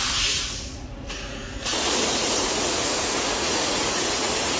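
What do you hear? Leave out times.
Hypertherm Powermax 900 plasma cutter cutting steel plate.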